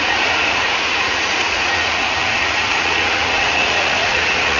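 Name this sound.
jet engine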